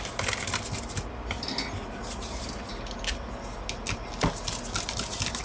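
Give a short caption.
Small screwdriver driving the bottom-cover screws back into a laptop, with faint, irregular clicks and scrapes of the bit on the screws and of gloved hands handling the cover.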